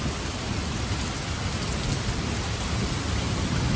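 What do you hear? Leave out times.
Heavy rain falling steadily in a thunderstorm.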